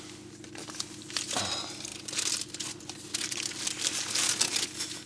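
Paper wrappers crinkling and rustling in irregular bursts as blood sausages are unwrapped by hand, heard inside a car cabin.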